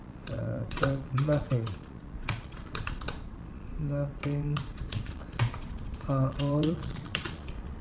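Computer keyboard typing: irregular, clicking keystrokes as text is entered into a code editor.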